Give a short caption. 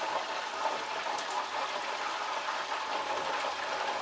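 Hand-cut potato fries frying in hot oil in an electric deep fryer: a steady, even sizzle.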